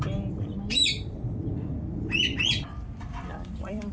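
A small bird chirping: one short call about a second in, then two more in quick succession midway.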